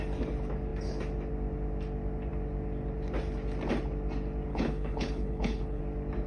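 A few faint knocks and rustles of hands handling a glued part, over a steady hum of several fixed tones.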